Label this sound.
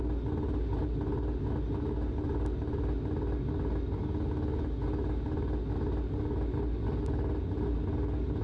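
car engine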